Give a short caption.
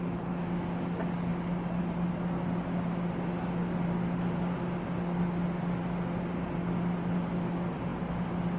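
NJ Transit Multilevel cab car standing at the platform with a steady low electrical hum from its onboard equipment, one unchanging drone with fainter higher tones above it.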